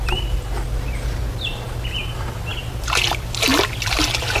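Liquid sloshing in a plastic bucket and splashing as it is tipped into a tub of baking soda, in a few short splashes about three to four seconds in.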